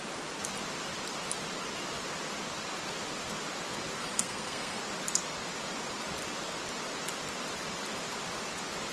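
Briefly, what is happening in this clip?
Steady rushing murmur of a river flowing over stones, with a few sharp pops from a wood fire burning in a metal fire bowl.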